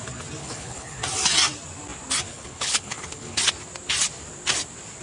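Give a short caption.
Knife blade slicing through a sheet of printed paper card again and again, each cut a short hiss.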